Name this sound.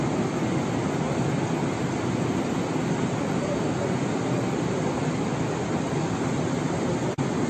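floodwater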